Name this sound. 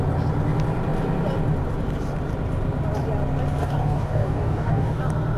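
bus engine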